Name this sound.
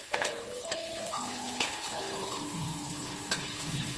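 frying garlic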